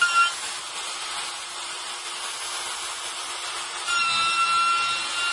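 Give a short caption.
Kress router spindle on a robot arm running with a steady high whine while milling a relief into a block. The cutting grows louder.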